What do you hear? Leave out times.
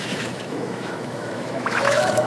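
Water trickling and splashing off a hand net of small fish lifted from a fish-farm tank, with a few scattered light knocks.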